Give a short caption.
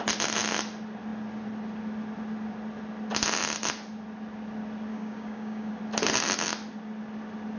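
MIG welder laying short plug welds to fill slide hammer holes in thin, hammered steel door-skin sheet metal.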